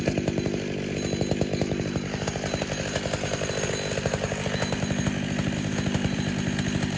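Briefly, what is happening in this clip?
Two-stroke chainsaw mounted in a chainsaw mill, running steadily while it is tuned.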